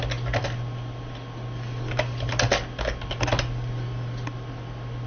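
Typing on a computer keyboard: two short runs of keystrokes, the second ending a little past three seconds in, over a faint steady low hum.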